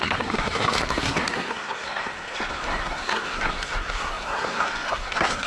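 A bird dog wading through a shallow, rocky creek: irregular splashes and sloshing steps over the steady trickle of running water.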